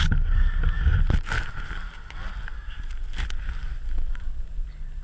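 Snowmobile engine running steadily, with wind noise on the microphone and several knocks from the camera being handled, the loudest about a second in.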